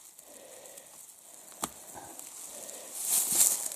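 Mostly quiet background with one sharp click about two seconds in and a brief rustle near the end.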